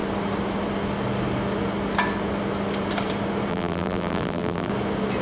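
Steady machine hum with a low drone, like ventilation or plant running, with a few light taps as paint stripper is brushed onto cast metal drill press parts.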